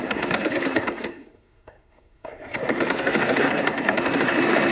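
Electric sewing machine stitching through fabric: it runs for just over a second, stops for about a second, then runs again steadily for nearly three seconds.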